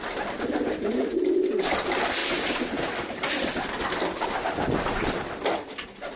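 Racing pigeons cooing in a small loft as they feed on the floor, with a few sharp knocks and a burst of wing flapping among them.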